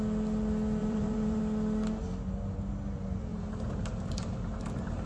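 Excavator's diesel engine and hydraulics running under load with a steady whine, which drops slightly in pitch and level a little under two and a half seconds in.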